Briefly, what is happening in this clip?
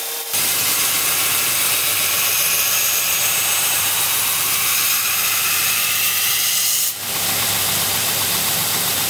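Belt grinder grinding a steel bowie knife blade: a steady hissing rasp of the abrasive belt against the steel, broken into several edited stretches.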